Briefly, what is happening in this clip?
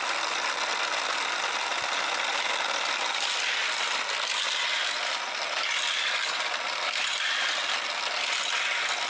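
Hot Wheels Criss Cross Crash track set running.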